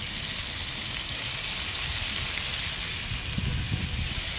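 Seafood (cuttlefish pieces) sizzling steadily in a frying pan on a portable gas stove, an even high hiss.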